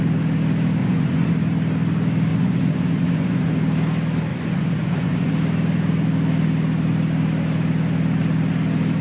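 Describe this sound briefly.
Boat engine running steadily under way as a constant low drone, over the rushing wash of the churning wake behind the boat.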